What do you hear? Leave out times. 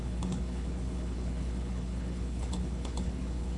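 Computer mouse clicking.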